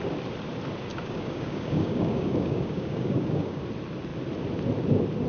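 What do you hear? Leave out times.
Heavy rain falling steadily through a thunderstorm.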